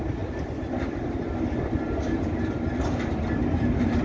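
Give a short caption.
A loaded freight train of open box wagons rolling slowly past, a steady low rumble from the wheels and running gear.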